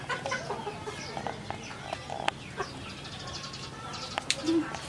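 Chickens clucking, with a few sharp clicks.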